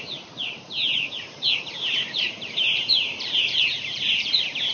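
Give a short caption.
A colony of purple martins chattering, many birds calling over one another in a dense, unbroken stream of quick, high chirps.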